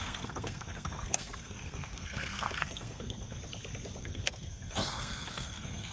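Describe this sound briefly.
Lake water lapping and trickling against the hull of a bass boat, over a low steady rumble.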